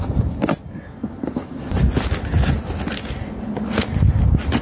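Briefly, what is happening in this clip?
A package being cut and pulled open by hand: irregular rustling and crackling of the packaging, with a few sharp clicks and dull handling bumps.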